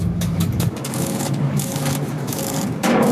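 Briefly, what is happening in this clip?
Sheet-metal fabrication: about four sharp hammer blows on metal, each ringing briefly, with stretches of crackling arc welding in between.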